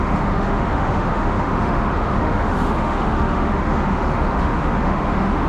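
Steady cabin noise of a Boeing 777-300ER airliner in cruise: an even, unbroken rush of airflow and engine sound heard from inside the passenger cabin.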